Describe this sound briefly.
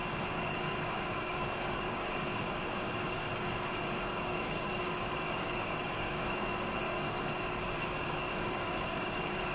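Manual metal lathe taking a heavy roughing cut in a 1045 steel bar under flood coolant at an increased feed rate: a steady machine whine over the noise of the cut, with chips breaking off the tool.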